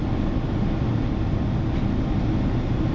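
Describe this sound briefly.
Boeing 777 cabin noise on approach: the steady drone of the GE90 turbofan engines and rushing airflow heard from a window seat, a deep even rumble.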